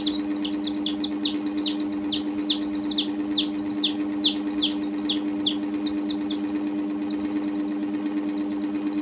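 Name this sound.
chick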